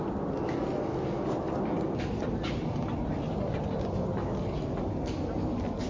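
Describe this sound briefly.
A steady rumble under the bridge deck.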